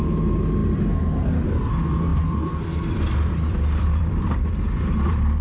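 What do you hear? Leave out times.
Bobcat T770 compact track loader's diesel engine running steadily under load while the machine pushes snow, heard from inside the cab, with a low, even hum and a thin steady whine above it.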